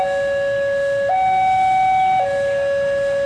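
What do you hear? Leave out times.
Railway level-crossing warning alarm sounding a loud, repeating two-tone signal.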